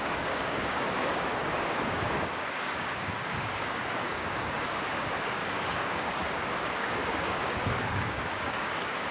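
Shallow river water rippling and rushing over a stony bed, a steady wash of noise, with gusts of wind buffeting the microphone now and then, the strongest about seven and a half seconds in.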